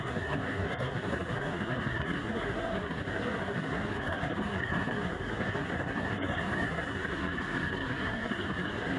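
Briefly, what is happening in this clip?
Steam-hauled train running along the line, heard from a car just behind the locomotive: a steady, dense running noise of the locomotive and its wheels on the rails, with no distinct beat.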